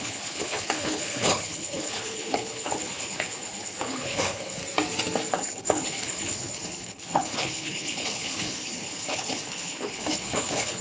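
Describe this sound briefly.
Wooden ladle stirring chicken pieces in masala in an earthenware cooking pot: frequent knocks and scrapes against the pot over a light sizzle.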